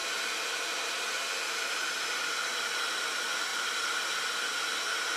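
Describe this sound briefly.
Handheld craft heat gun blowing hot air steadily, a constant rushing whir with a few steady tones in it, as it melts embossing powder on a stamped paper image.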